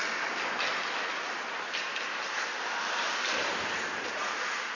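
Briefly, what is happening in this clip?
Ice hockey play: skates scraping and carving on the ice with a steady rush of noise, broken by several sharp knocks of sticks, puck and boards.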